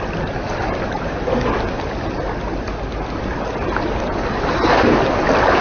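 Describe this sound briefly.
Sea water sloshing and lapping against the breakwater's concrete blocks.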